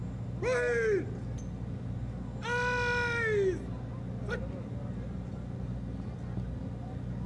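Two long, drawn-out shouted parade-ground words of command, each held about a second with the pitch rising and then falling, the second one longer, and a short third call a little later, over a steady low hum.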